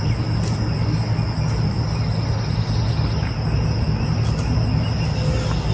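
Insects trilling in one steady high note that cuts off near the end, over a steady low hum.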